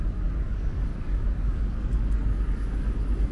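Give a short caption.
City street ambience: a steady low rumble with no distinct events.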